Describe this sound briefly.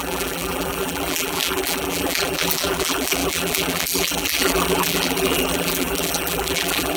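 Hard, brittle slabs of roasted multani mitti (fuller's earth clay) clicking and clattering against each other as gloved hands shift them and break off layers. The sharp clicks come in three clusters.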